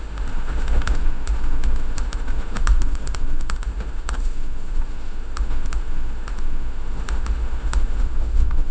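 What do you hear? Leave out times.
Notebooks being picked up and handled on a desk: a run of knocks and clicks.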